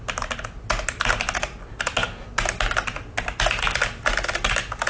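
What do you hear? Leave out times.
Fast typing on a Logitech G413 mechanical keyboard: dense runs of key clicks broken by brief pauses.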